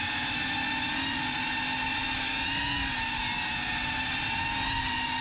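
Motors and propellers of a GEPRC CineLog35 FPV cinewhoop quadcopter whining steadily at one high pitch with overtones, the pitch dipping briefly just after the start and again near the end.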